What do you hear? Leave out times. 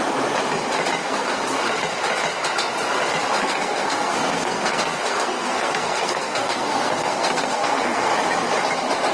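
Sotetsu electric train running past at close range, its wheels clattering over the rail joints in rapid clicks.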